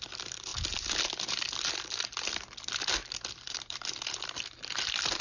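The clear plastic cello wrapper of a hanger pack of basketball trading cards is torn open and crinkled by hand. It crackles steadily, with sharper rips about halfway through and near the end.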